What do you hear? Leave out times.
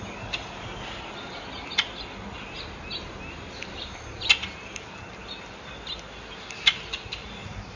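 Small birds chirping, played faintly through a tablet's speaker.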